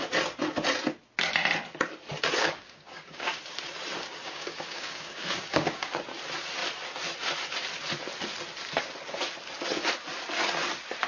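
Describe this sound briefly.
Scissors slitting the packing tape on a cardboard shipping box.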